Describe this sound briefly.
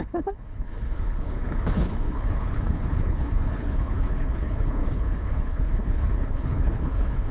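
Motorcycle riding at highway speed: wind rushing over the camera microphone as a steady deep rumble, with the engine running underneath.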